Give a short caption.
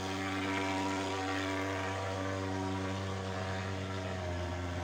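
Portable pulse-jet thermal fogging machine running, a loud, steady buzzing drone as it blows out insecticide fog, its pitch shifting slightly now and then.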